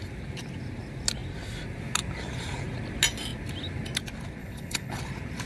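Metal spoons clinking and scraping against metal soup bowls as two people eat: a handful of separate sharp clinks, the loudest a little before three and a half seconds in, over a steady low background noise.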